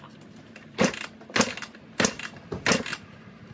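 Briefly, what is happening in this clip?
Suzuki dirt bike being kick-started.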